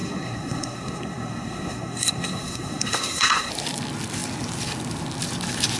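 Metal scissors set down on a paper towel over a tray, giving one sharp double clack about halfway through. Around it, faint soft handling of a raw chicken leg over a steady low room hum.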